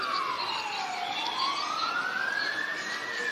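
Siren of a motorcade escort vehicle sounding a slow wail: its pitch falls steadily, climbs back up over about two seconds, and starts to fall again near the end.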